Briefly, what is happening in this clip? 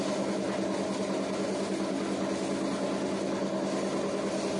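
Belt-driven piston air compressor, driven by an electric motor, running steadily with an even, unbroken drone.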